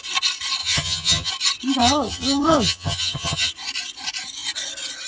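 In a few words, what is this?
scraping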